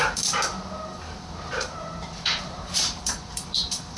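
A dog giving a few short whimpers and yips, among scattered sharp clicks.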